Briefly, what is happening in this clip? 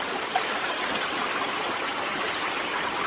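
A small, shallow woodland creek running steadily over rocks and logs.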